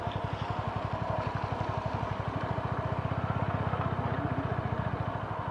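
Motorcycle engine running steadily, an even, rapid low pulsing that swells slightly in the middle.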